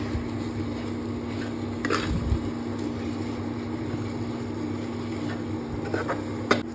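Spatula stirring and scraping a thick semolina-and-potato dough in a frying pan on an induction cooktop, over the cooktop's steady hum. There are two sharper knocks of the spatula on the pan, about two seconds in and near the end.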